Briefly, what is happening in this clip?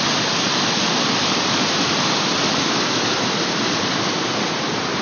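Rushing water of a swollen creek pouring over rocks in flood, a steady, even rush.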